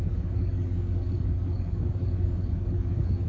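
Steady low rumble of an approaching Amtrak train led by a GE P32-8 diesel locomotive, with a faint steady engine drone over the deep rumble.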